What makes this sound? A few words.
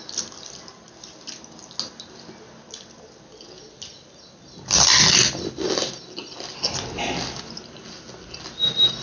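food crunching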